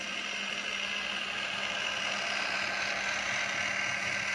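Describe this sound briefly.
Small electric motor of a Bachmann Spectrum Peter Witt HO-scale model streetcar whirring as it runs along the track.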